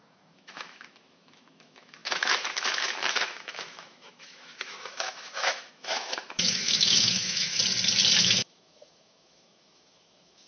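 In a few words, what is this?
kitchen tap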